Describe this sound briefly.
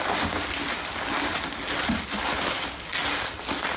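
Plastic bubble wrap crinkling and rustling as it is handled and pulled open by hand to unwrap a mug, with a few sharper crackles.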